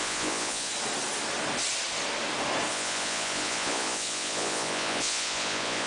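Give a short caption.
A 6 L PET bottle filling line running.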